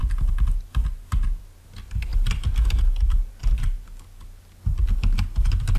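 Typing on a computer keyboard: several quick runs of keystrokes with short pauses between them.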